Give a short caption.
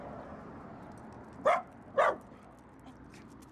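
A dog barking: about fifteen short, sharp barks, often in quick pairs, spaced irregularly, over a steady background hiss.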